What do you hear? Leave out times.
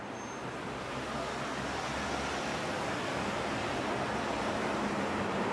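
Street noise of trams and road traffic on a city street.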